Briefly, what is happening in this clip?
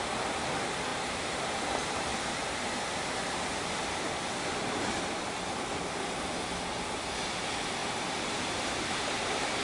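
Interior running noise of a JR Kyushu 305 series electric train in a subway tunnel: a steady roar of wheels on rail, with the air-conditioning blowing.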